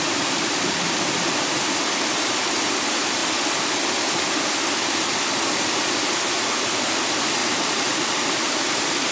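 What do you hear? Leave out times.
Small creek waterfall spilling over a rock ledge.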